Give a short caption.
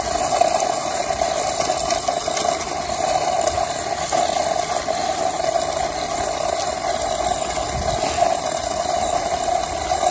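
Electric Traxxas Rustler RC stadium truck running on gravel: a steady motor and drivetrain noise that starts abruptly and keeps going without a break.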